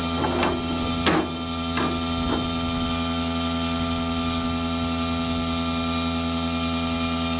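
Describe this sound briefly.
A motor running steadily with a constant drone.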